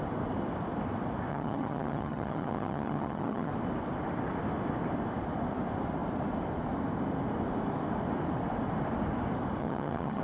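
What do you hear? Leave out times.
Steady distant hum of city traffic, an even wash of noise with no single event standing out.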